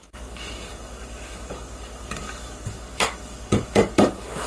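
Wooden parts of a hand-held assembly knocking against each other and the desk: four sharp knocks close together about three to four seconds in, over a faint steady hum.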